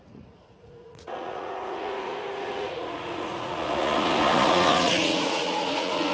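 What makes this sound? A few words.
motorcycle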